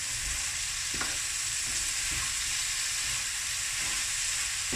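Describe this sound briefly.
Boerewors sausage pieces with onion and jalapeños sizzling steadily in a hot pan.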